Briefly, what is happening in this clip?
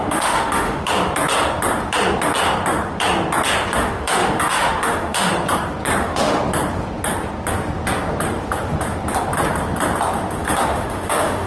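Table tennis rally.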